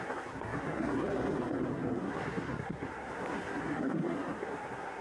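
Dog sled moving over packed snow: a steady rushing scrape of the runners with small irregular knocks, wind on the microphone, and one sharp click about two and a half seconds in.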